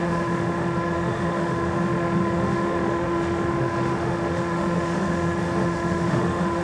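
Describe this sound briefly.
Twin-tower cement mixing plant running while loading lorries.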